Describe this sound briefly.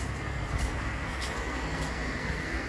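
Steady road traffic noise from a nearby highway, a continuous low rumble with a faint steady whine on top.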